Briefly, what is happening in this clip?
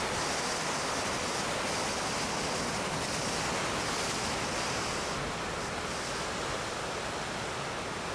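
Ocean surf breaking, with wind buffeting the microphone: a steady rush of noise.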